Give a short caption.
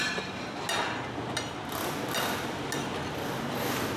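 A metal spoon clinks against a plate or bowl several times during eating, sharp separate clicks over a steady background hum.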